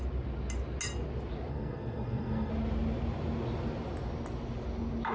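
A metal fork clinks twice against a plate, about a second apart, over a low steady background rumble. A faint steady hum comes in after about two seconds, and a short voiced 'mm' sounds near the end.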